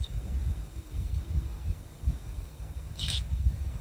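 Low, uneven background rumble with one brief, sharp rustling noise a little after three seconds in.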